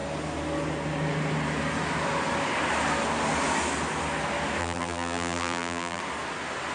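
Road traffic at a roadside bus stop: a motor vehicle's engine hums steadily, and a rush of noise swells about two and a half to four and a half seconds in as traffic goes by.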